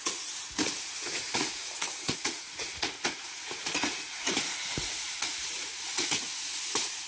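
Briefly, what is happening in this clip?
Tall elephant grass being cut by hand: frequent sharp snaps and chops as stalks are cut, over a steady high rustle of the leaves.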